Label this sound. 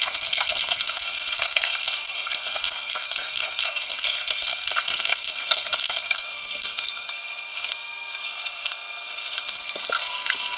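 wrench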